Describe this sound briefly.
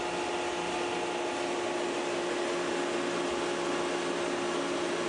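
Steady whirring hum of a powered-up Mori Seiki NVX5100 CNC vertical machining center, heard at its open electrical cabinet: cooling fans and motors running under a constant electrical hum.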